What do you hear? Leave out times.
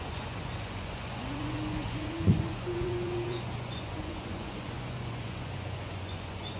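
Small birds chirping and twittering over a steady low hum, with faint long held notes underneath.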